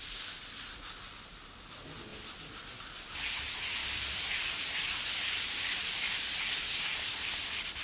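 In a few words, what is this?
sandpaper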